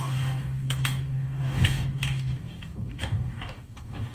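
Irregular small clicks and scrapes of a Takstar SGC-598 shotgun microphone's shoe mount being slid onto a Canon 80D camera's hot shoe and secured. A low steady hum underneath stops a little over halfway through.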